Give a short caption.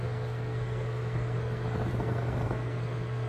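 A steady low hum with a fainter, higher steady tone above it and a light hiss.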